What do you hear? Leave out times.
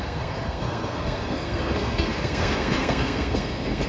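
Freight train of tank cars rolling past at close range: a continuous heavy rumble with wheels clattering over the rail joints.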